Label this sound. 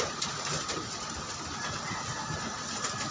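ambience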